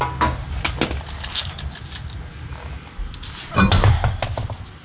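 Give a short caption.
Pneumatic impact wrench spinning off the wheel's lug nuts in five short bursts, each trailing off as the air motor winds down in pitch. Later come a few knocks and a scrape as the wheel is pulled off the hub.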